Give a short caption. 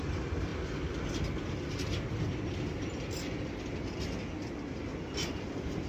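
Old Goša Zaes-z railway tank wagons rolling slowly past, wheels clattering on the rails and growing steadily louder as they come alongside.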